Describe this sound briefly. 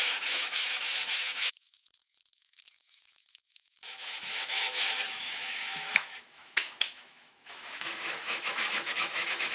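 Wooden rack hand-sanded with sandpaper over a dried coat of water-based varnish.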